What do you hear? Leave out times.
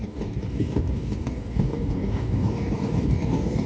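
Tyne and Wear Metrocar train (units 4013 and 4068) moving along the platform.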